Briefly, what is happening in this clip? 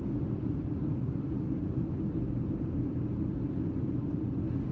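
Cabin noise of a Boeing 737-800 in flight, heard from a seat over the wing: a deep, steady drone of its CFM56-7B turbofans and the air rushing past the fuselage, even throughout.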